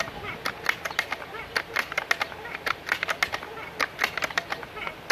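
Seneca Dragonfly Mk2 multi-pump air rifle being pumped up: its pump lever clacks about once a second with lighter clicks in between, building air pressure for a shot at ten pumps. The strokes end with a sharp clack about five seconds in.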